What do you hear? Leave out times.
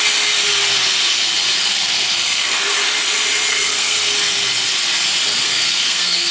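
Angle grinder cutting a weld bevel into a broken steel crankshaft, a steady high grinding hiss over the motor's whine.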